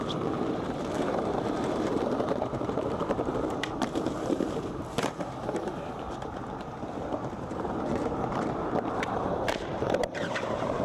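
Skateboard wheels rolling over pavement in a steady rumble, broken by several sharp clacks of the board being popped and landed during flatground tricks, with a cluster of them near the end.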